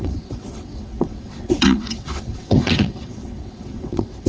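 Nylon paracord rustling and scraping as it is pulled tight through a macrame knot by hand, with two sharper knocks about one and a half and two and a half seconds in.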